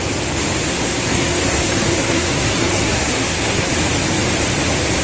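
Steady rush of flowing water from the spring's falls and stream, an even hiss with no breaks.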